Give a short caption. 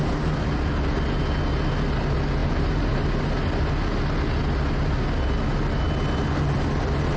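Quest Kodiak's single turboprop engine and propeller droning steadily at approach power on final, with no change in pitch.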